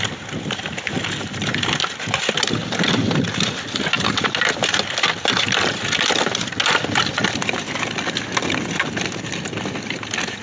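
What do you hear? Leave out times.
Cross-country skis and poles clattering as several skiers stride across grass.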